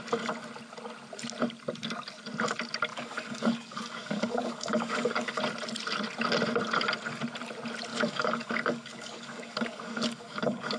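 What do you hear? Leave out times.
Water splashing and slapping against a kayak's hull, with paddle strokes in choppy water: irregular splashes, some louder than others.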